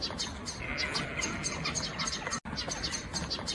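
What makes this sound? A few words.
bird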